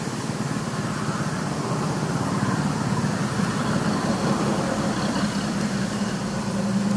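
A steady low hum that grows a little louder toward the end, over an even background hiss.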